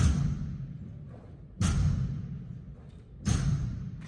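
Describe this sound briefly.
A drill team striking the floor in unison.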